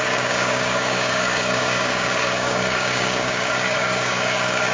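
John Deere 330 combine harvester running steadily while harvesting, its engine hum holding one even pitch under a steady hiss from the working machinery.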